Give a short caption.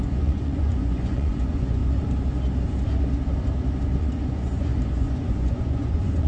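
Steady road noise from inside a moving car: the engine and tyres running on a wet, snow-covered highway.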